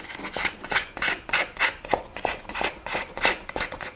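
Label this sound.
scraping tool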